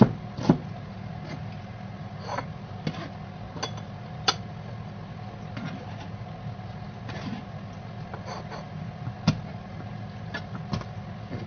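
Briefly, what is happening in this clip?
Kitchen knife chopping onion and garlic on a plastic cutting board: sharp taps, some scattered and some in quick runs.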